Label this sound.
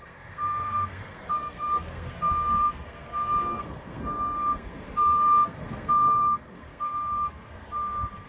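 telehandler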